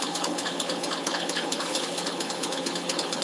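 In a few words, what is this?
ship engine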